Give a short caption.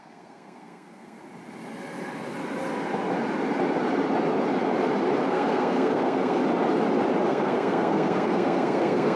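Freight train of loaded double-deck car-transporter wagons hauled by an electric locomotive passing close by at speed.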